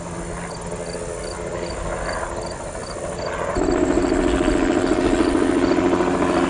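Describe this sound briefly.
Summer insects chirring steadily at high pitch with a light repeated tick.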